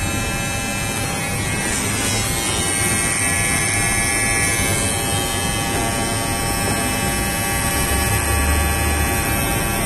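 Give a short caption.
Permanent-makeup tattoo pen buzzing steadily as its needle works pigment into eyebrow skin.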